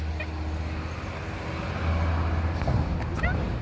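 Steady low rumble of distant road traffic, swelling a little midway, with a few light clicks and a short faint high call near the end.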